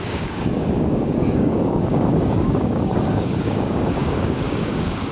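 Sea surf breaking and washing over shoreline rocks in a steady rush, mixed with wind buffeting the microphone.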